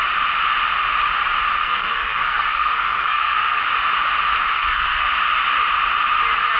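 Steady rushing of a fast-flowing river running past the bank, an even hiss of water with no breaks.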